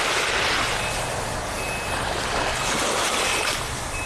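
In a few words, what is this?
ocean waves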